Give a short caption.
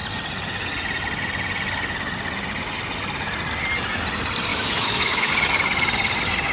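Axial Honcho RC scale truck's electric motor and gears whining as it drives through shallow water, with its tyres splashing.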